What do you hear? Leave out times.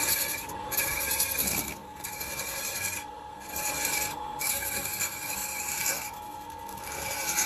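A wood lathe spinning a bamboo section while a hand-held turning tool cuts into it.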